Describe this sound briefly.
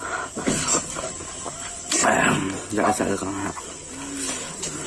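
Close-up eating sounds of a man eating rice with his hand: chewing and wet mouth smacks with irregular sharp clicks. A few brief louder bursts come through.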